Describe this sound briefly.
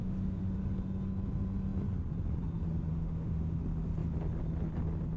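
Yamaha Tracer 900 GT's three-cylinder engine running steadily at cruising speed, with wind rushing past the microphone.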